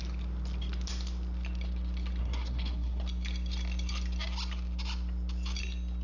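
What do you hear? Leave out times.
Light clicks and clinks of plastic wiring connectors and a metal turn-signal bracket being handled and fitted on a motorcycle's front end. A steady low hum runs underneath.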